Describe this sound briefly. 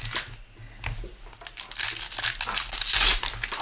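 Foil wrapper of a 2020-21 Upper Deck Allure hockey card pack being torn open and crinkled by hand: a run of irregular crackling rustles, with several louder crackles along the way.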